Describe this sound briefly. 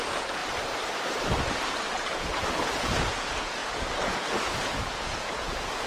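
Kanarra Creek's fast, churning water running steadily, with wind buffeting the microphone in uneven low rumbles.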